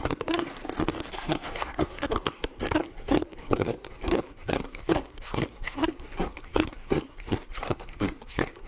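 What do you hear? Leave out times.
Hard ice chunks being bitten and chewed, picked up close by a clip-on microphone.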